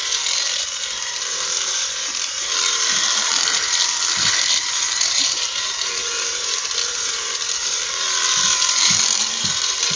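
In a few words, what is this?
sheep shears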